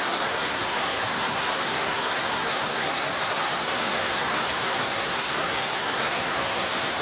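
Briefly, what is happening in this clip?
Heavy monsoon rain falling steadily on the ground and roofs, a constant, even hiss that never lets up.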